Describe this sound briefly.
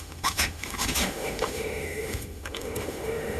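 Steam iron pressed and slid over cotton calico to iron a seam open, with soft fabric rustle and a few sharp knocks.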